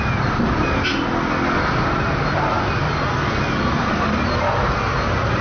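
Steady street traffic noise with a vehicle engine running, and a short sharp click a little under a second in.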